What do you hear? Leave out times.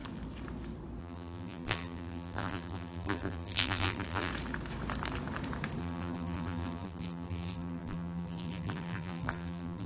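Blocks of Westside Barbell gym chalk, topped with cornstarch paste, being crushed and broken apart by hand: crunching and crumbling with many sharp snaps.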